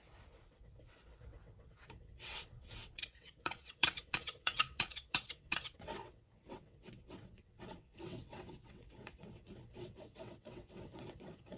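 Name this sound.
handling noise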